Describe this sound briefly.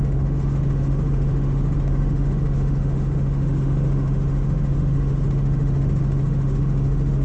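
Helicopter in flight, its engine and rotors droning steadily: a deep, unbroken hum with fainter steady high tones above it.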